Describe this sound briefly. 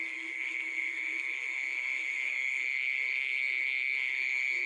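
A small animal's continuous high-pitched trilling call, held at one steady pitch without a break and growing slowly louder.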